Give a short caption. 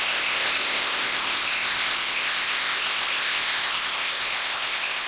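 HO scale model passenger train running fast past close by.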